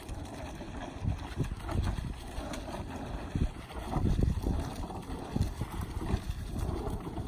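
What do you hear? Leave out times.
Wind buffeting the microphone over water, with the irregular splashes and knocks of a rowing eight's oars as the shell passes.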